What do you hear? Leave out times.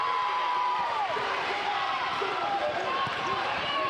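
Live sound of an indoor basketball game on a hardwood court: a basketball bouncing, many short sneaker squeaks, and players and spectators talking and calling out.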